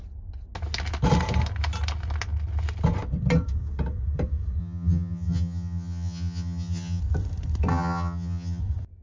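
Clattering of objects being handled: a quick, irregular run of clicks, knocks and rattles over a low rumble, starting about half a second in and cutting off suddenly near the end.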